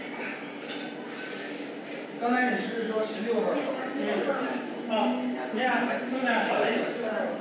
Dinner at the Apang Noodles Bar，Chunxiulu street - Sound diary 20210921
北京市, 中国